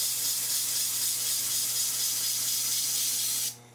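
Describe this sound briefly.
A Scimech flat-hone sharpening machine is switched on and runs with a steady hum.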